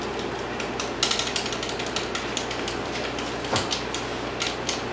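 Game controller buttons and thumbsticks clicking quickly and irregularly under a player's thumbs, with one sharper click near the end, over a steady low room hum.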